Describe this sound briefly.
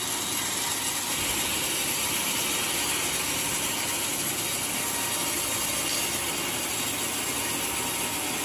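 Sawmill band saw cutting lengthwise through a large trembesi (rain tree) log: a steady, high-pitched hiss of the blade in the hardwood over the running machine.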